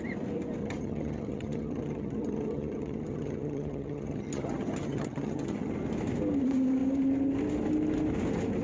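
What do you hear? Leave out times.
Airliner cabin noise during the landing roll-out: a steady rush of jet engines and airflow with a humming tone that slowly drops in pitch.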